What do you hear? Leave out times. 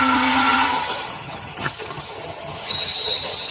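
Express train running at speed, heard from an open coach door: steady rush of wind and wheel noise.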